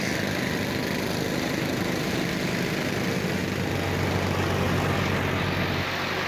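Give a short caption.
Indo Farm 3055 tractor's diesel engine running steadily at working revs while it drives an air compressor.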